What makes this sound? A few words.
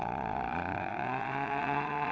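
brush cutter engine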